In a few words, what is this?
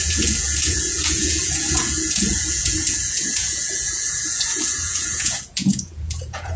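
water tap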